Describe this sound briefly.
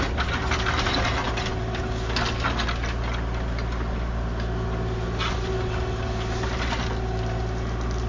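Engine of earth-moving equipment running steadily while the excavated tank hole is backfilled, with a few louder scraping or clanking bursts from the work.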